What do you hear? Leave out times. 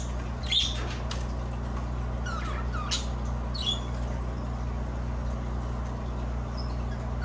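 Budgerigar chirping: a string of short, sharp high calls.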